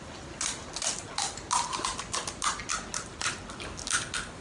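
Crisp fried panipuri shell cracking under the fingertips as it is broken open: a quick run of about a dozen sharp crackles and snaps, starting about half a second in.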